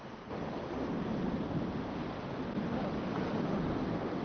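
Sea surging and breaking against a rock ledge, with wind buffeting the microphone; the noise gets louder about half a second in.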